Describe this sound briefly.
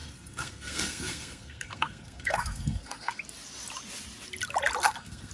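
Shallow water in a tarpaulin tank trickling and sloshing as a hand moves through it, with irregular small gurgles and drips.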